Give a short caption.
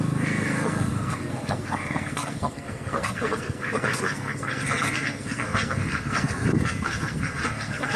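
A flock of domestic ducks quacking and chattering without pause, a dense run of short calls with a few louder single quacks standing out.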